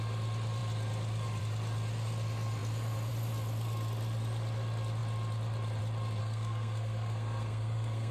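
Cockshutt 40 tractor's engine running at a steady speed while driving, a constant low drone.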